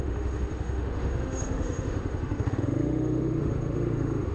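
Yamaha R15 V3's single-cylinder engine idling with a steady low throb. From about three seconds in until near the end, a stronger engine note rises over it.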